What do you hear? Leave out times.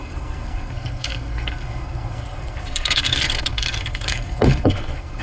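Fishing rods and reels being handled and loaded into a car's cargo area: light rustling and small clicks.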